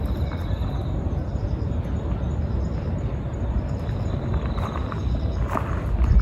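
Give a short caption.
Outdoor ambience: faint insects chirping in repeated high pulses over a low rumble.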